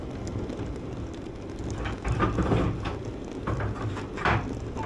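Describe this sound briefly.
N-scale model freight wagons rolling past on the track: a steady low rumble with irregular sharp clicks from the wheels on the rails.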